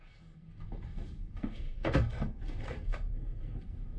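A ship's door being opened and passed through: a run of sharp clicks and knocks from its handle and frame, loudest about two seconds in.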